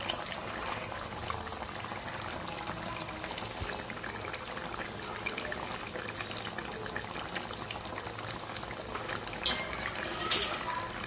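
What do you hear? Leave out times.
Thin fish curry with cauliflower and potato simmering in a wok, a faint steady bubbling hiss.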